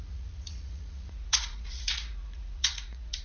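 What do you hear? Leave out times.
Computer keyboard keys clicking in short, irregular runs as commands are typed into a terminal, over a steady low hum.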